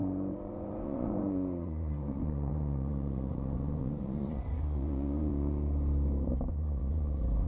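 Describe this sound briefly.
Exhaust of a 2013 BMW F30 328i's turbocharged 2.0-litre four-cylinder through an M Performance exhaust, heard right at the tailpipes while driving.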